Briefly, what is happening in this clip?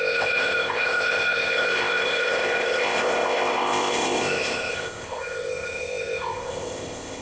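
A train passing.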